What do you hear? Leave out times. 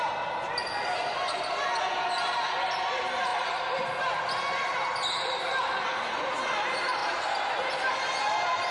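Live basketball game sound in a large, nearly empty hall: players and benches calling out, a basketball being dribbled and sneakers squeaking on the hardwood, all echoing in the hall.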